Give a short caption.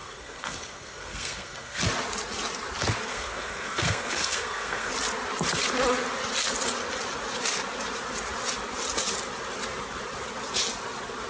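Swarm of honeybees buzzing in a steady hum around a hive, the bees stirred up after being shaken out of a nuc box into a new hive.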